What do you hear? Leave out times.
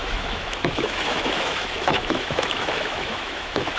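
Steady rushing of river rapids, with scattered splashes and knocks from the paddles of a tandem canoe being paddled through the current.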